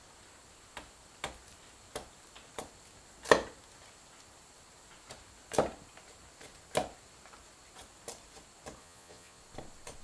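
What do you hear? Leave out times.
Knife cutting and tapping on bamboo by hand.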